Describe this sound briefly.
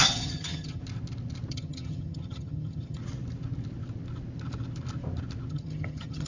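Small clicks and rattles of hands handling stiff copper wires and a plastic wiring device against a metal electrical box, with four louder knocks spread through. A steady low hum runs underneath.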